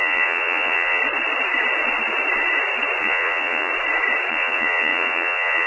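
Steady static hiss from a low-quality webcam microphone, with a faint short high tone repeating a little more than once a second.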